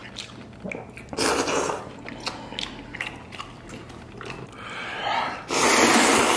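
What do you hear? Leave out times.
A person slurping thick wheat noodles in chili-oil soup: four loud sucking slurps.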